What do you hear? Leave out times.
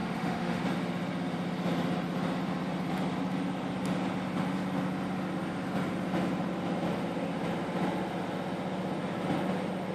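Class 156 Sprinter diesel multiple unit heard from inside a carriage as it pulls away and gathers speed: the underfloor diesel engine runs with a steady drone under load.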